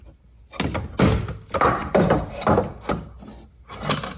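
Irregular metal knocks and clunks of the engine mount bracket being shifted and seated against a new ECS Tuning engine mount, about a dozen sharp hits starting about a second in.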